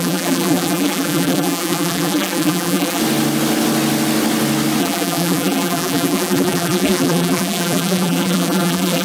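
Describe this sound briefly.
Airboat engine and its big air propeller running loud and steady while the boat cruises.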